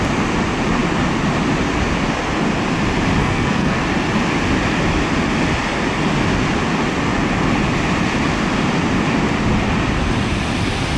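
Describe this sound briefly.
Steady, continuous rush of a waterfall, an even wash of falling water.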